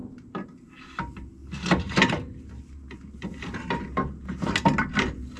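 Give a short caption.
Irregular metal clanks and knocks as new drum-brake shoes are handled and fitted onto a truck's axle-end brake assembly.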